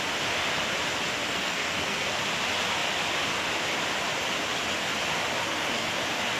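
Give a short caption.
Steady rain falling, an even hiss that swells slightly now and then.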